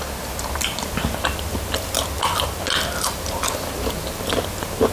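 A person quietly chewing boiled velvet bean (Mucuna) seeds, with small irregular mouth clicks about two or three times a second.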